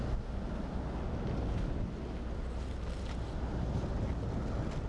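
Strong sea wind buffeting the microphone: a loud, steady rumble and rush, with surf on the shore beneath it.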